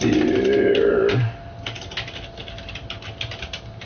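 Typing on a computer keyboard: scattered key clicks while a set name is looked up. A louder pitched sound lasting just over a second comes near the start.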